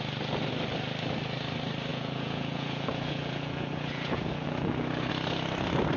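Small engine of a moving two-wheeler running steadily under way, heard from the pillion seat, with wind and road noise mixed in.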